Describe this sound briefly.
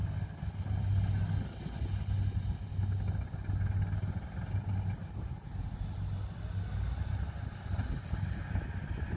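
Engine of farm machinery running steadily in a rice field.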